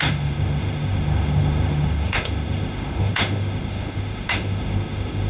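Four sharp single clicks, a second or so apart, as the homemade transistor amplifier rig is handled, over a faint low hum.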